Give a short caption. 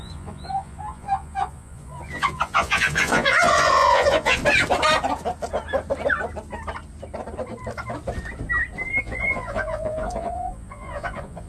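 Flock of chickens and turkeys clucking and calling in short, scattered calls.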